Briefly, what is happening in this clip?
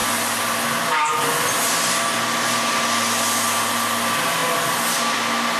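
Tormach CNC mill spindle running a 1/4-inch end mill through a metal plate: a steady machining whine with several held tones over a hiss.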